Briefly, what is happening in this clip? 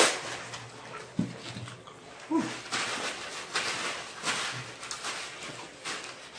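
Paper towel crinkling and rustling as hands are wiped, amid small smacking, chewing and clicking noises of eating at the table.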